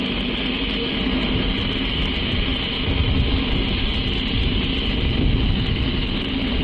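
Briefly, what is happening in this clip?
C-130 Hercules turboprop engines running steadily on the ground: a loud, steady high whine over a low rumble.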